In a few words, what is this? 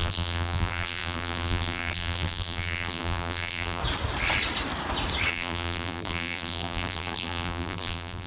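bird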